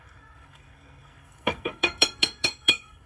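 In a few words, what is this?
spoon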